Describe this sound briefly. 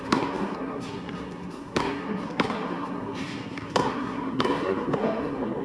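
Tennis ball being hit by a racket and bouncing on a hard indoor court during a practice rally.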